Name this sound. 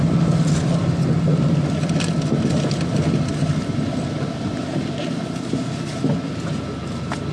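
car engine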